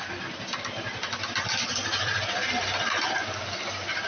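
Ducklings' bills clicking against a steel tray as they peck at raw meat: a few sharp taps, the strongest about three seconds in. Under it runs a steady low engine hum, like a vehicle idling.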